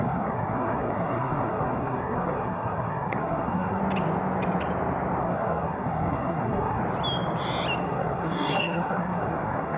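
Steady outdoor background noise with a few faint clicks, and a bird calling twice near the end, each call short with a quick drop at its tail.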